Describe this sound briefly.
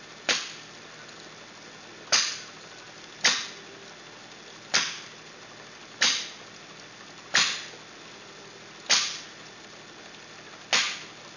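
Oxyhydrogen (HHO) gas from a bubbler tube's outlet hose igniting in a propane torch flame.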